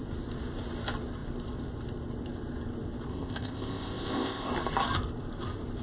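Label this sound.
deco mesh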